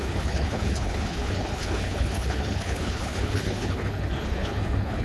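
City street ambience: a steady low rumble of traffic, with a tram moving away along its tracks.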